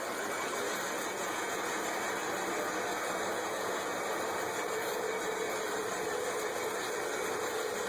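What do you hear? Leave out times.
Electric motor belt-driving the cutaway 1953 Ford Golden Jubilee tractor's four-cylinder engine and drivetrain, turning it over without firing.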